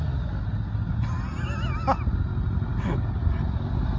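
Campagna T-Rex three-wheeler's motorcycle engine running at low revs, with a short wavering squeal about a second in as the rear tire is spun.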